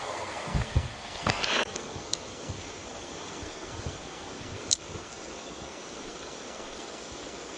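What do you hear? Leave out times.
Creek water running steadily.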